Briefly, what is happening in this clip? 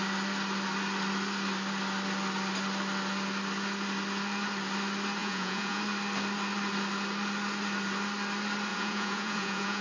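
Countertop blender running steadily on low speed, blending a liquid banana cake batter.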